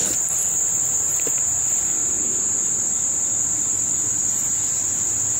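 Insects trilling in a faint, steady, high-pitched drone that does not break.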